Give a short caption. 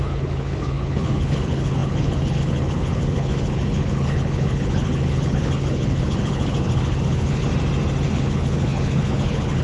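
Helicopter engine and rotor noise heard from inside the cabin in flight.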